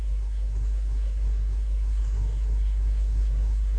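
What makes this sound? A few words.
mouse click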